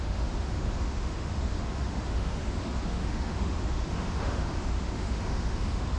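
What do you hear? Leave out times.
Wind buffeting the camera's microphone: a steady low rumble of noise with no clear events, the same while riding the escalator and walking out into the open.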